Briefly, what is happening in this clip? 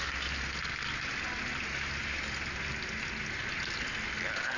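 Coolant draining from a car radiator in streams, a steady splashing and spattering as it falls.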